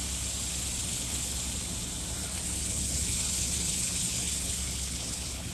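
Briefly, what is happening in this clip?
Steady outdoor background: an even high hiss over a low hum, with no distinct event.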